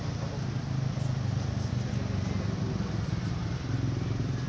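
Slow, dense road traffic passing close by: cars, motorcycles and a flatbed tow truck crawling past with their engines running, a steady low hum.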